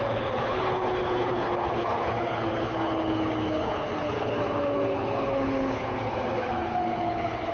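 Hankyu 8300 series electric train heard from inside the car, running through a subway tunnel: a steady rumble of wheels on rail under a motor whine whose pitch slowly falls as the train slows.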